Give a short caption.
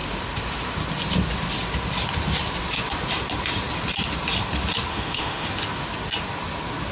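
Small screw and thin precision screwdriver clicking and tapping against a carbon-fibre quadcopter frame and its plastic tensioner part while the screw is fitted and turned in. Irregular light clicks.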